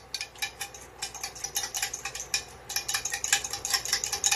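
A fork beating raw eggs in a bowl: quick, even clinks of the tines against the bowl, several a second, as the eggs are whisked.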